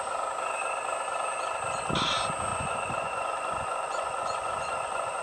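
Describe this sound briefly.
Steady electric whine of a radio-controlled scale excavator's motors as it swings and digs into a pile of gravel and rubble.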